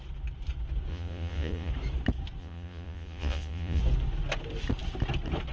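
Car engine and body rumbling at low speed while the car is turned around on a rough dirt track, with scattered sharp knocks and clicks, the loudest about two seconds in.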